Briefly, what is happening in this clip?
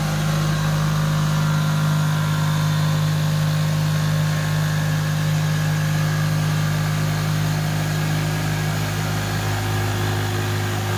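Corded jigsaw cutting through a door panel, its motor and blade running without a break.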